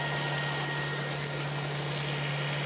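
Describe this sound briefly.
Tractor engine running steadily, driving a tube well's turbine pump, over the continuous rush of sandy water gushing from the discharge pipe and splashing into the pit.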